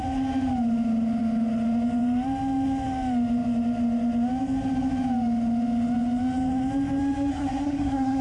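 Onboard sound of a five-inch FPV quadcopter's Xing 2306 2450kv brushless motors spinning HQ S4 propellers: a steady buzzing whine whose pitch rises and dips slightly with throttle every second or two, over a low rumble of wind on the camera's microphone.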